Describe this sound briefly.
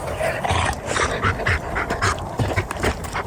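An animal moving about close to the microphone, with irregular knocks and shuffling.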